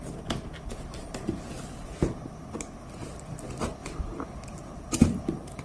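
Scissors snipping and cutting through packing tape on a cardboard box, heard as a scattered series of sharp clicks, the loudest about two seconds and five seconds in. The box is hard to open because it is wrapped in tape.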